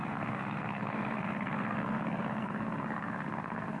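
Piston aero engine of a propeller biplane droning steadily in flight, a fast even beat of firing strokes.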